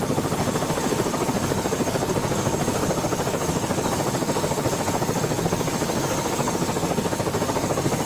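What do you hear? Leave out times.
Helicopter running, heard from inside the cabin with a door open: a dense, steady rush of rotor and engine noise.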